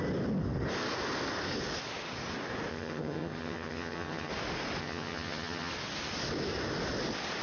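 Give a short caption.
Freefall wind rushing over the camera microphone during a wingsuit flight, a loud steady rush.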